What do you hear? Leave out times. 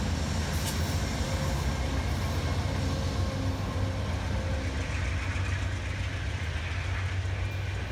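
Amtrak GE P42DC diesel locomotives pulling a passenger train past at speed: a steady deep engine and rail rumble.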